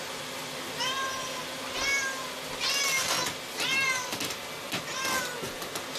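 A cat meowing about five times in short, high-pitched calls, with a few sharp clicks and knocks in between and a quick cluster of louder taps near the end.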